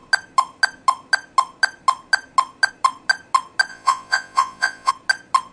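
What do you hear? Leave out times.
Metronome clicking steadily at 120 beats per minute, subdivided into eighth notes.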